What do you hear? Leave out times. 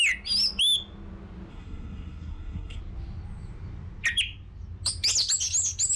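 Orange-headed thrush (anis merah) singing loud bursts of rapid, repeated whistled notes.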